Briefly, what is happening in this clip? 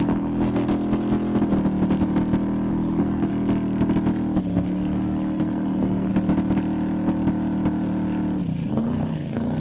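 A Jeep's engine at high revs as it churns through deep mud.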